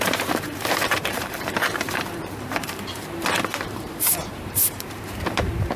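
A stiff paper shopping bag crinkling and rustling under cats' paws as they climb and scuffle on it, in irregular bursts with a few louder crackles about midway.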